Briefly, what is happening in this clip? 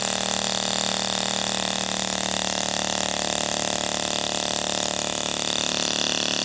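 Brown CO2 model aero engine, a tiny single-cylinder motor driven by compressed carbon dioxide, running continuously on its first test run after restoration, with a steady rapid buzz.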